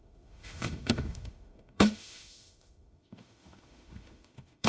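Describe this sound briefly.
Objects being dropped and smashed: sharp cracks and crunches with splashing.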